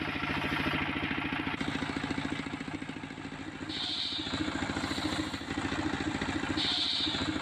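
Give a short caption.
Homemade engine-driven circular sawmill running steadily while its blade rips coconut-wood planks.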